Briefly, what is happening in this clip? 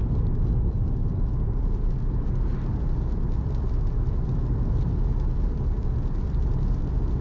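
A car driving steadily: continuous low road and engine rumble with no change in pace.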